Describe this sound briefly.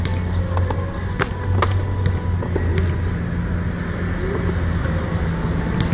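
Rain ambience: a steady low rumble with scattered sharp ticks of raindrops, and a bird calling faintly a couple of times.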